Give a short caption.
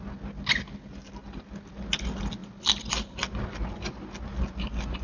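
A person chewing and smacking their lips while eating rice and fried chicken by hand.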